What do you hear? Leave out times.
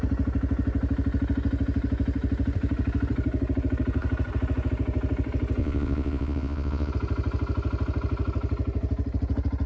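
ATV engine running while driving over a gravel dirt track, with rushing wind noise and rattling over the rough ground.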